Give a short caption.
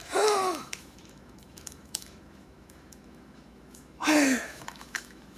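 Slime being stretched, popped and pressed on a table: two sharp snapping pops, a couple of short squelches that fall in pitch as trapped air is squeezed out, and small sticky clicks and crackles between.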